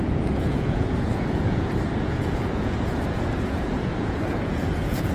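A steady, even rushing noise with no distinct events: beach ambience of ocean surf breaking off the shore.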